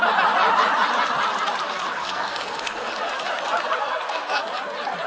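Studio audience laughing: a loud burst of crowd laughter breaks out at once and slowly dies down.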